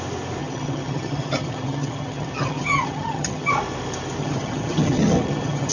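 Silicone spatula scraping thick batter from a glass bowl into a glass loaf pan, with a few short squeaky whines around two and a half to three and a half seconds in. A loud knock about four and a half seconds in as the glass bowl is set down on the counter.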